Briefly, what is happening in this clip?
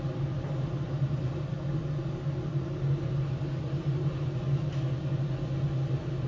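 Laboratory fume hood's extraction fan running with a steady, loud low hum.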